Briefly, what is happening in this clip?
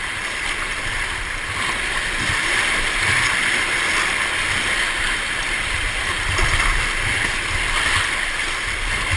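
Whitewater rapids rushing and splashing around a kayak, heard from the boat itself.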